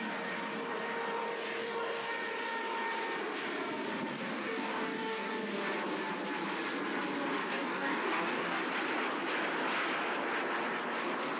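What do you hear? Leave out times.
Vickers Viscount's four Rolls-Royce Dart turboprop engines passing overhead at climb power.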